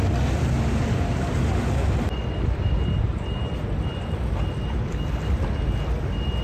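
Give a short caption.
Low steady rumble of boat engines, with wind on the microphone.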